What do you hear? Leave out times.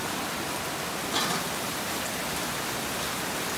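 Steady hiss of heavy rain and stir-frying in a wok, broken by scattered sharp metal clinks of a spatula and ladle striking the wok.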